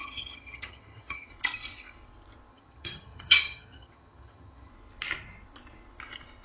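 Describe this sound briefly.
A metal fork clinking and scraping against a bowl as spaghetti is twirled, with eating sounds in between.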